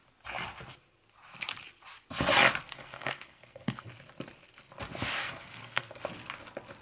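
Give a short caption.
Hands crumbling and squeezing chunks of gym chalk mixed with cornstarch: an irregular run of soft crunches and crumbles with a few sharp snaps.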